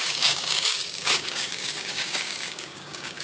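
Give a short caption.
Crinkling and rustling of a plastic piping bag as it is handled and squeezed.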